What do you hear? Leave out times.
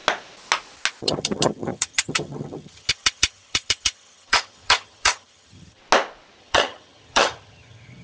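Hand-tool work on a wooden hammer handle.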